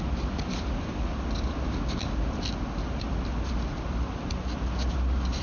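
Fingers and thumbs rubbing a strip of duct tape down onto the ridge of a small model roof: faint scratchy rubbing with scattered small ticks, over a low steady hum.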